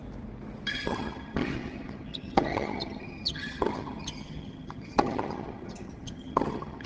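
Tennis rally on a hard court: sharp pops of racket strings striking the ball and of the ball bouncing, about one a second. The loudest strikes come about every two and a half seconds.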